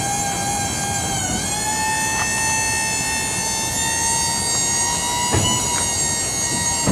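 Electric-hydraulic lift pump on a tilting truck bed whining steadily while the bed is lowered onto the chassis. Its pitch steps up about a second in and then creeps slowly higher. A few knocks come near the end, the loudest a sharp one about six and a half seconds in.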